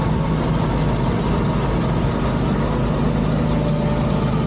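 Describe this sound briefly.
Golf cart driving along a sand beach: steady motor and tyre noise with wind on the microphone.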